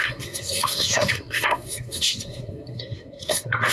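Paper and plastic planner dashboards being handled and laid down on a desk: light, irregular rustling with a few soft taps.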